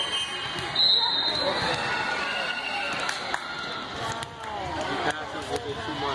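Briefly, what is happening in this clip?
Many overlapping voices of players and spectators chattering in an echoing gym between volleyball rallies, with a few sharp thuds of a volleyball bouncing on the court and a couple of brief high-pitched tones.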